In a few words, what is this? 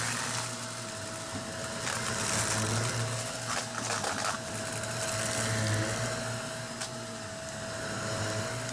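vacuum cleaner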